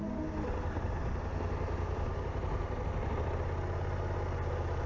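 BMW C650 GT maxi-scooter's parallel-twin engine running steadily, with a constant low drone.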